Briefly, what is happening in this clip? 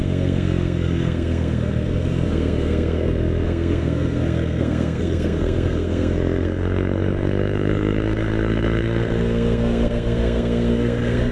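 The rider's own motorcycle engine and exhaust under way, heard close up from the saddle. It revs up and eases off again and again.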